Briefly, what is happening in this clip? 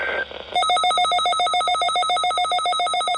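NOAA weather radio receiving an Emergency Alert System Required Weekly Test: two bursts of the alert header's shrill screeching data tones.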